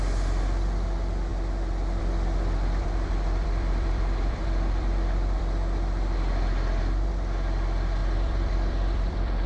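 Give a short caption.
Log truck's diesel engine running steadily at a low, even hum.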